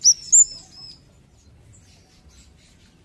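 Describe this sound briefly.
Scarlet-headed flowerpecker calling in five quick bouts of sharp, very high chirps. Each note is a short downward-sweeping tick.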